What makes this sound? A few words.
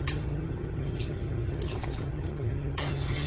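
spatula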